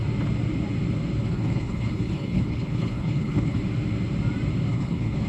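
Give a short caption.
Steady low rumble of an airliner's cabin as the jet taxis after landing, its engines at idle and the plane rolling over the concrete.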